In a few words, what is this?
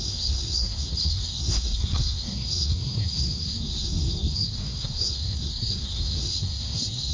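insects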